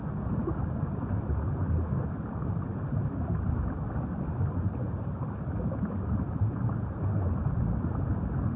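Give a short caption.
Steady low rumbling water noise with no pitched calls.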